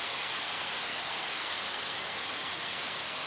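Torrential rain mixed with small hail pouring down, a loud, steady hiss.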